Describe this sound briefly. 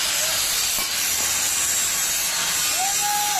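Handheld electric angle grinder running its abrasive disc against the steel bars of a welded iron window grill frame, a steady, loud grinding hiss as the disc bites into the metal and throws sparks.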